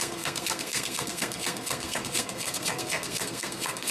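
A deck of cards being shuffled by hand, the cards slapping against each other in a quick, regular patter of clicks, about five or six a second.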